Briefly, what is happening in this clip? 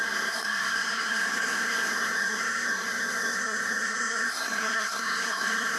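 Large two-stroke chainsaw running at full throttle, ripping lengthwise through a santol log in a freehand milling cut.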